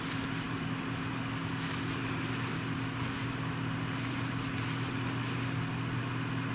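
Steady low electrical hum and hiss of room tone, with faint scattered soft ticks and rustles from a crochet hook working cotton yarn.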